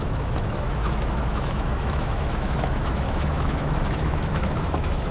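Horses' hooves clip-clopping at a walk as riders move along a trail, over a steady low rumble.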